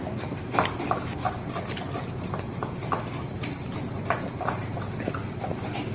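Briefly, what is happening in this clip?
Dog eating from a small bowl: irregular soft crunching and clicks as it chews and noses the food.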